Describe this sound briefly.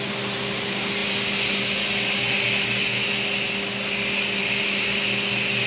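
CNC milling machine cutting the surface of a Kaplan turbine runner blade.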